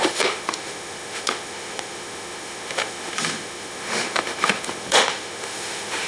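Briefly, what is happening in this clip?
Plastic parts of an Electrolux Ultra Silencer Green vacuum cleaner being handled with the motor off: scattered clicks, knocks and short rattles, some in quick clusters.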